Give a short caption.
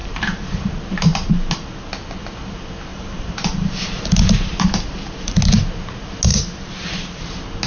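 Typing on a computer keyboard: irregular key clicks in short flurries.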